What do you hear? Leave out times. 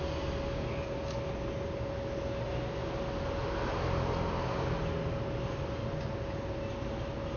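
Occasional sharp metallic clicks from an Allen wrench on a bicycle's mechanical disc brake caliper as it is unbolted from the fork, over a steady low background rumble.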